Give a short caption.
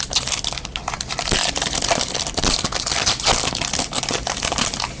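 Foil wrapper of a football trading-card pack being torn open and crinkled by hand.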